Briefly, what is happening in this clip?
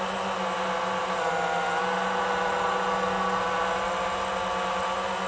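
FPV quadcopter's brushless motors and propellers whining steadily, heard close from the onboard camera, the pitch wavering up and down as the throttle changes.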